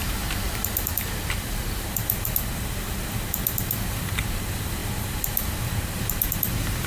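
Computer keyboard typing: short bursts of two to four quick keystrokes about every second, over a faint low hum.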